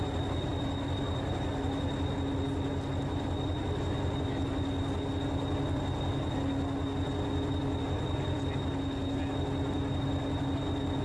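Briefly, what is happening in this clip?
Heritage Class 201 'Hastings' diesel-electric multiple unit 1001, its English Electric four-cylinder diesel engine idling steadily. A low throb is overlaid by a steady hum and a thin high-pitched tone.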